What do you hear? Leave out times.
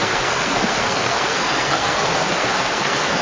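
A small creek's water running in an even, unbroken rush.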